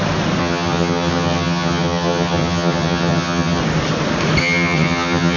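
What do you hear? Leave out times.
Badminton hall room tone between rallies: a steady low hum under faint background noise.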